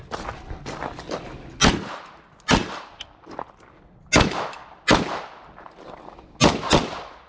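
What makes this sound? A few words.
gunshot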